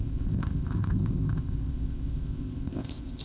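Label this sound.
truck engine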